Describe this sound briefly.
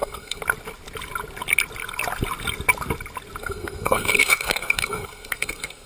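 Water sloshing and gurgling around a camera held underwater by a swimmer, with irregular sharp clicks and knocks throughout and a faint steady hum.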